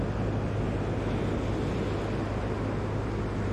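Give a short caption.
Ocean surf washing up the shore in a continuous rush of noise, over a steady low rumble.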